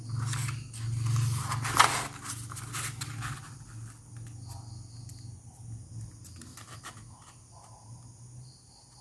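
A 20 cm square of origami paper rustling and crinkling as it is lifted and folded diagonally on a wooden tabletop, with a sharp crinkle about one and a half seconds in, then quieter rubs as the fold is pressed flat. Under it runs a steady low hum.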